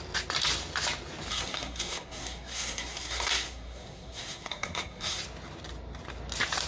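Paper rustling and flicking in short bursts, with a sharper snap about three and a half seconds in, over a low steady hum.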